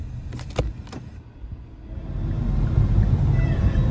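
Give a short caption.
Car cabin driving noise, a low rumble of road and engine.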